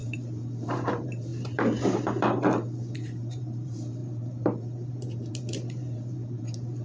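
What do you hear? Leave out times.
Small steel puller parts (jaws, nuts and bolts) clinking and clattering against each other as a three-jaw internal puller is put together by hand.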